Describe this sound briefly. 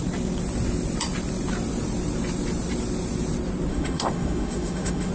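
Light clinks and taps of a metal spoon, in scattered clusters, as beaten egg is spooned onto raw bagel dough, over a low steady hum.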